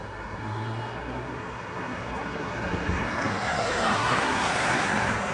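Pickup truck driving past, its tyre and engine noise swelling to a peak about three and a half to four and a half seconds in, then fading as it moves away.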